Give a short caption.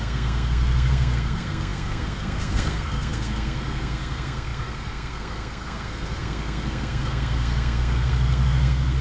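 Scania OmniCity bus engine working hard, heard from inside the passenger saloon as the bus drives along.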